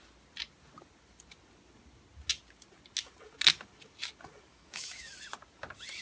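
Cord being handled and drawn through a pineapple knot woven on a mandrel: faint scattered clicks and rustles, the sharpest about three and a half seconds in, then a longer rubbing hiss of cord pulled through the weave near the end.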